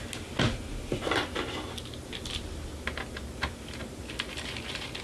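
Small clicks and ticks of a screwdriver and fingers working the hard-drive bay screw in the plastic underside of a Lenovo X220 laptop, with one sharp click early on and scattered lighter ticks after.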